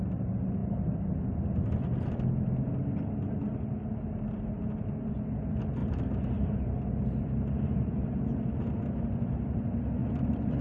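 Road vehicle in motion, heard from inside the cabin: a steady low engine and road rumble with a few faint ticks and rattles.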